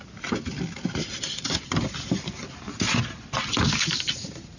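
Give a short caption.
Handling a plastic CD jewel case: scattered sharp clicks and snaps of the case being opened and handled, with stretches of paper rustling and sliding as a folded poster insert is taken out and unfolded.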